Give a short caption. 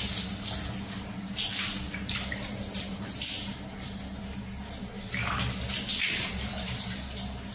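Water poured from a plastic dipper splashing over a small monkey's fur and the cushion under it, in several separate pours at irregular intervals, over a steady low hum.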